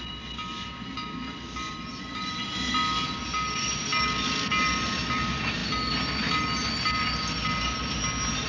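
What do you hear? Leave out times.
Train cars, including steam locomotive 5700's tender and a baggage car, rolling slowly past. The steam engine is being pushed by another locomotive and is not under its own power. There is a steady low rumble with high-pitched squealing tones and irregular clicks from the wheels on the rails.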